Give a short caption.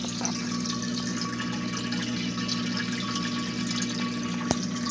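Aquarium water churning and splashing steadily, with the low hum of a pump motor underneath, typical of a running tank filter.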